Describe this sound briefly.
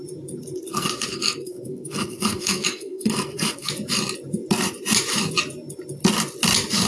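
Kitchen knife dicing an onion on a cutting board: irregular strokes of the blade tapping the board, coming in bunches with short pauses between. A steady low hum runs underneath.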